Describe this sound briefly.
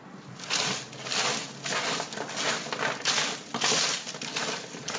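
Gloved hands tossing oiled vegetables and potato wedges on a tray lined with baking paper: the paper crinkles and rustles in irregular bursts as the food is pushed around.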